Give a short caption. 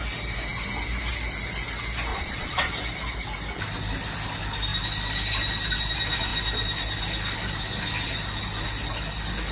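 Hot-spring water pouring from a wooden spout into a round stone bath tub, a steady splashing.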